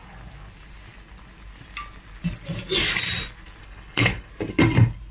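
A wooden spatula gives a brief loud scraping stir through sizzling masala in a non-stick frying pan. Then a glass pan lid with a steel rim clinks down onto the pan in a few sharp knocks.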